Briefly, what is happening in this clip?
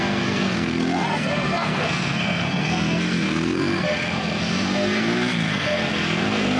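Honda CBR600RR inline-four engine revving up and falling back again and again through tight turns.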